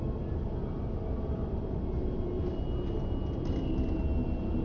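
MTR West Rail Line electric multiple-unit train pulling into an underground platform behind platform screen doors. A steady rumble grows a little louder, a motor whine falls in pitch as the train slows, and a high steady tone joins about halfway through.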